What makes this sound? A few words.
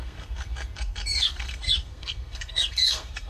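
bird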